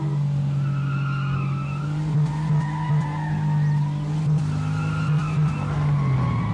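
A car doing donuts, its engine held at high revs in a steady drone while the spinning tyres squeal, the squeal wavering in pitch and coming in repeated waves.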